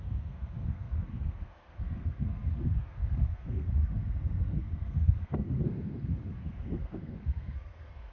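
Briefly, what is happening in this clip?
Slalom skis scraping and carving on hard snow as a racer passes close by.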